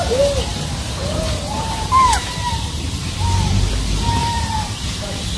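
Infant rhesus macaque crying with a string of faint, short coos, about eight in a row, each rising then falling in pitch.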